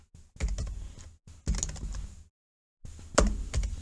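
Computer keyboard typing: short bursts of keystrokes, broken by a brief dead-silent gap about two and a half seconds in.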